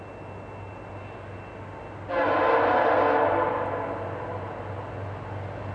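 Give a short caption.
VIA Rail F40PH-2 diesel locomotive 6410 sounds its horn as it approaches at about 70 mph.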